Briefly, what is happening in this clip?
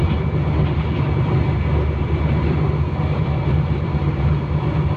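Diesel locomotive running as it rolls along the track, with wheels clacking over the rails.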